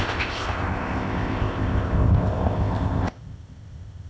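Steady low rumble of outdoor vehicle traffic, with a single thump a little past two seconds in. After about three seconds it cuts off abruptly to the much quieter background inside a parked car.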